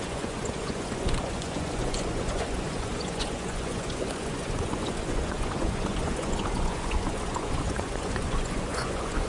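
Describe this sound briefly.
Steady rain ambience: an even hiss of rainfall with scattered little drop ticks, unchanging throughout.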